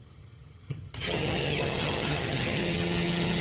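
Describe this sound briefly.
Handheld electric power tool worked against the boat's wooden hull.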